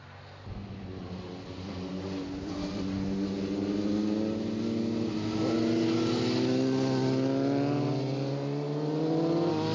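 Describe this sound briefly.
Motorcycles riding through a hairpin bend one after another and accelerating away, their engine notes climbing in pitch through the gears.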